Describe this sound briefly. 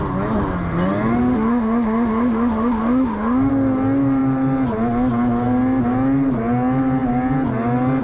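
Ski-Doo Freeride 146 Turbo snowmobile engine running hard under constantly changing throttle.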